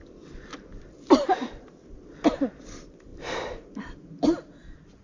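A person coughing: a series of short coughs about a second apart.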